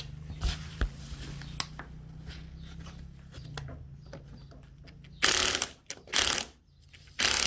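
Cordless drill drilling out a fastener head in an aluminium tent-base rail, in about four short bursts in the second half, after a stretch of lighter mechanical clicking and hum.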